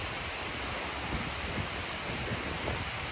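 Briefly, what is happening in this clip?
Steady rushing of a river flowing through the town, an even hiss-like noise with some irregular low rumbling mixed in.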